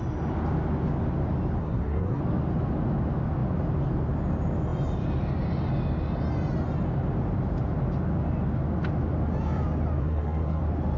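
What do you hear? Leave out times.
Steady cabin roar of a Boeing 737-800's CFM56-7B engines and airflow heard from a window seat in climb after takeoff. Several short high-pitched cries with wavering pitch sound over it now and then.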